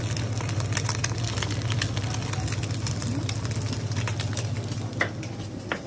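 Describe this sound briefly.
Eggs frying in a steel wok over a gas wok burner, a metal ladle clinking and scraping against the pan, over a steady low hum. Sharp clicks are scattered throughout.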